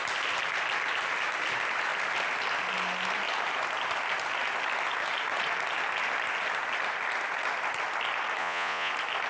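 Audience applauding: many hands clapping steadily and densely, starting at once and holding an even level throughout.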